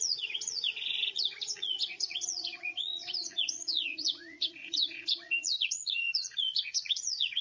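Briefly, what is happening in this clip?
Young domestic canary singing loudly: a long, fast run of quick sweeping chirps and trills.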